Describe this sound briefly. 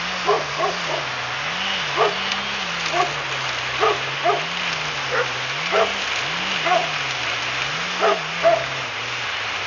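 An engine running steadily, its pitch rising and falling again and again as it works.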